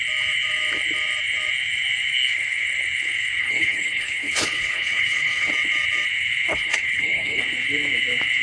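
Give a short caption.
Steady night chorus of insects in the rice fields, two high unbroken tones throughout.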